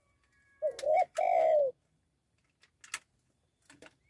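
A spotted dove (tekukur) cooing once about a second in: a short rise-and-fall note, then a longer falling one. A few faint sharp clicks follow, the clearest about three seconds in.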